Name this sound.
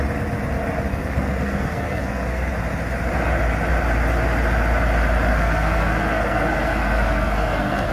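truck engine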